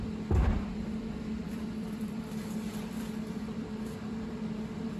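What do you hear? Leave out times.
MIG welder tack-welding sheet steel into the rusted rear wheel arch of the quarter panel.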